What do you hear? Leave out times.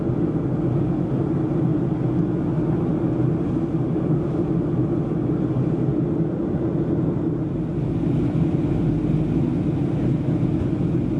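Steady cabin noise inside a Boeing 737-400 in descent: the drone of its CFM56-3C1 turbofan engines with a hiss above it.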